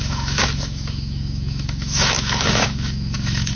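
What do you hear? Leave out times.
Sparse light clicks, taps and rustles.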